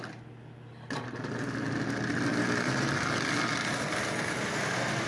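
Toy Marx William Crookes locomotive's double-reduction electric motor starting up about a second in and running steadily, with the train's wheels rolling on three-rail tinplate track as it pulls four passenger cars.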